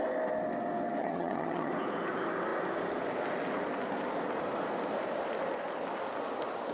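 Gauge 1 model train running on the layout, a steady rolling noise of wheels on track with a falling whine that fades out about one and a half seconds in.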